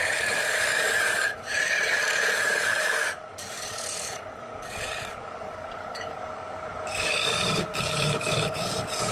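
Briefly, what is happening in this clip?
Electric wood lathe running with a steady hum while a hand-held turning tool cuts into the spinning wood blank, a rough rasping scrape that comes and goes as the tool is pressed on and eased off.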